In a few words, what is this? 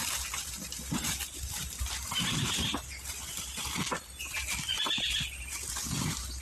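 livestock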